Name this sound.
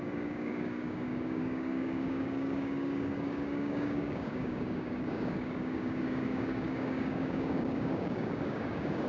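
motorcycle engine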